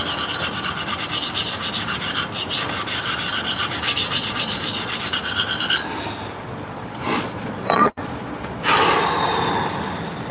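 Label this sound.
knife sharpening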